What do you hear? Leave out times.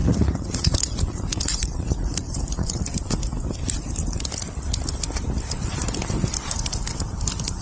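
Small fire at the edge of a wooden board, crackling with scattered sharp clicks over a steady low rumble.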